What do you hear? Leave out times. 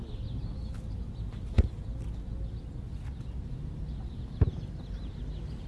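Outdoor ambience.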